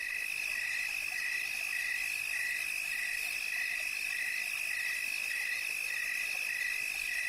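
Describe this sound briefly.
Night chorus of calling insects and frogs.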